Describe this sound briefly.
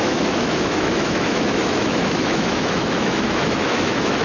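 Steady road and wind noise of a vehicle travelling at speed along a highway.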